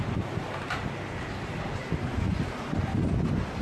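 Uneven low rumble of wind buffeting the camera microphone, growing louder toward the end, with a single sharp click about a second in.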